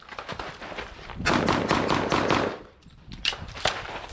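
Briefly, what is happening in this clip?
Competition pistol fired in about six quick strings of several shots each, with short pauses between strings.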